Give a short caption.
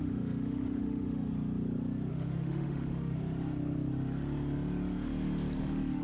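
Side-by-side UTV engine heard from onboard while driving a dirt trail, its pitch rising and falling with the throttle.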